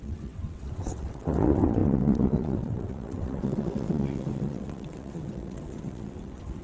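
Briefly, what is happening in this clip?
Thunder rumbling in a thunderstorm over a steady wash of storm noise.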